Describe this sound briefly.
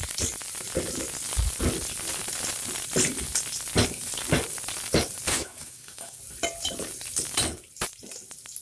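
Sliced onions frying in hot oil in an aluminium pot, sizzling steadily as they soften, while a metal ladle stirs them, scraping and clinking against the pot again and again.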